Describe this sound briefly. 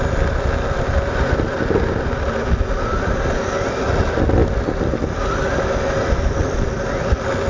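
Yokomo YD-2 electric RC drift car heard from a camera mounted on the car. Its motor and gears make a steady whine over a noisy rush, the pitch rising and falling as the throttle changes.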